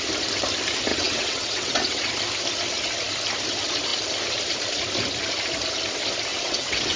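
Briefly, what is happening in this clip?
Food frying in a pan of hot oil: a steady sizzle with fine crackles throughout.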